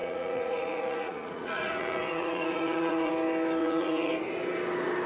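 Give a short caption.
Lionel Amtrak Acela O-scale model train's onboard sound system sounding its horn in two long blasts.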